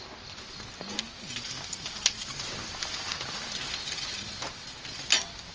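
Wood fire crackling in a folding stainless steel fire pit: a steady low rush with a handful of sharp pops and clicks, the loudest about four and a half seconds in, as long fire tongs shift a burning log.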